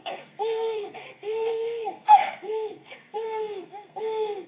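Baby laughing, a string of about eight high-pitched laughs in a row, each one rising and falling in pitch.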